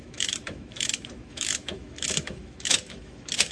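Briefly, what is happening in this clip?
Hand ratchet wrench clicking as it backs off the nut on a front upper control arm's ball joint.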